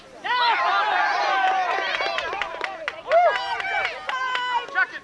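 Many voices of spectators and players shouting over each other at once. The noise dips briefly just after the start, then rises again, with scattered sharp clacks through the middle.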